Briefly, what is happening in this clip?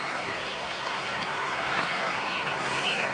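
International 3588 2+2 tractor's 466 cubic-inch six-cylinder diesel running steadily at a distance while the hydraulics lift and fold the Kinze 2300 planter into transport position, with a few light clunks. Birds chirp throughout.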